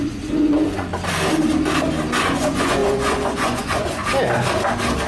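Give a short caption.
A hand file rasping along the edge of a cello's flamed maple back in repeated strokes. He is filing because the grain changes direction here and a plane would tear it.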